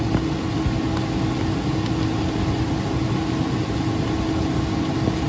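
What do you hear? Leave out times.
A steady mechanical hum with one constant low tone, unchanging throughout.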